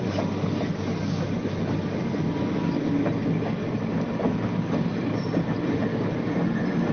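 A train of old-style passenger coaches with a blue electric locomotive rolling past, a steady rumble of wheels on the rails.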